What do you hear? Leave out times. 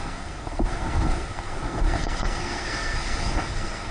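Uneven low rumble of wind and sea on the microphone, with a few scattered sharp clicks and knocks.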